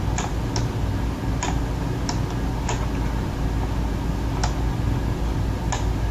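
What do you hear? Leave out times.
Computer mouse clicking about a dozen times at irregular intervals, faint over a steady low hum.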